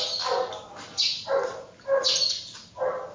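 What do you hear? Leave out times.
Close-up chewing and lip-smacking of a mouthful of vegetable omelette.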